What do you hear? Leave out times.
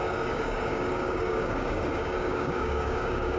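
Wood lathe running steadily, a steady motor hum, while a guitar-string burning wire is pressed against the spinning wooden spindle to friction-burn a ring into it.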